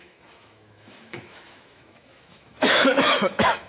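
A person coughing: a quick run of about three loud coughs near the end.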